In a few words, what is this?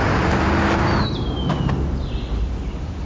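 birds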